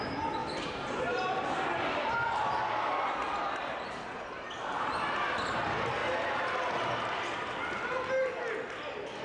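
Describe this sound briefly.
Basketball game sound in a gym: voices of the crowd and players mixing in the hall.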